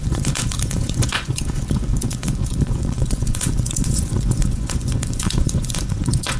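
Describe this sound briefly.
Wood fire crackling: irregular sharp pops and snaps over a low steady rumble.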